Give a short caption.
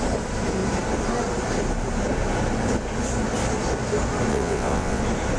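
Cabin noise inside a Yutong ZK6110HGV city bus while it drives along: its Yuchai YC6G220P-30 six-cylinder engine runs steadily under a low rumble of road and body noise.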